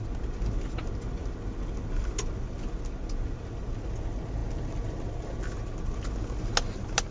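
Road noise heard from inside a vehicle's cab on a dirt road: a steady low engine and tyre rumble, with a few scattered sharp clicks and rattles.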